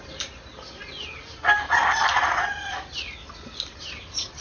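A rooster crowing once, starting about one and a half seconds in and lasting about a second, with short high bird chirps scattered around it.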